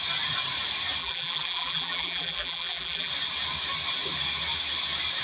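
Large sawmill band saw running steadily, a constant loud mechanical hum with a high ringing tone over hiss; the sound shifts slightly near the end.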